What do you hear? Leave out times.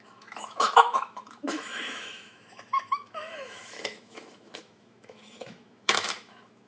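A girl's wordless reactions to the burn of hot jalapeño slices in her mouth: gasps and a long hissing breath out, short squeals and laughter.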